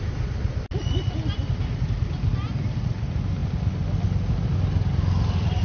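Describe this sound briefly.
Steady low rumble of motorbike and car traffic on a nearby road, with faint voices in the background.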